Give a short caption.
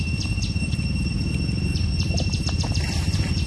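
Forest insects droning on two steady high pitches.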